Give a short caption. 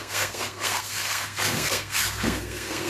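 Hands scrubbing shampoo lather into a wet dog's coat: a continuous run of quick, wet rubbing strokes.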